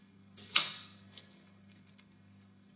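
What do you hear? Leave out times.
Knife cutting through a pan-toasted sandwich.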